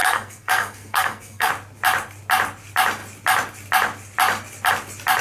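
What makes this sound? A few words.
ping pong ball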